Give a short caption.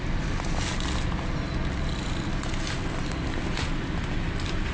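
Mother cat nosing and licking her newborn kittens in their bedding: soft rustling with scattered small clicks over a low rumble.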